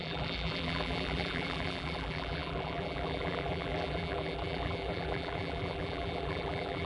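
Pakistan Railways HGMU30 3,000-horsepower diesel-electric locomotive idling steadily with a low throb, heard close beside the engine.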